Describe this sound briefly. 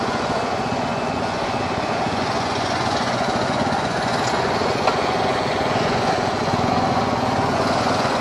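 TVS Apache 160's single-cylinder four-stroke engine running steadily at low revs as the motorcycle creeps along at walking pace in slow traffic.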